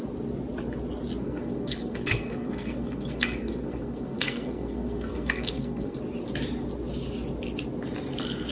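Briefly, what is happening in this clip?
Close-miked eating: chewing and wet squishing of seafood, with scattered small clicks and crackles as crab leg shell is picked apart by hand.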